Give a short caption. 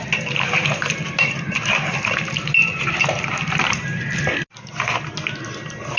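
Hand mixing pieces of raw fish into a thick masala marinade of ground spice paste, cornflour, lemon juice and oil in a bowl: irregular wet squishing and scraping, with a few sharp clicks.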